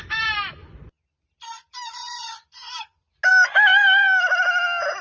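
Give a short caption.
Roosters of different heritage breeds crowing one after another, about a dozen crows in a row.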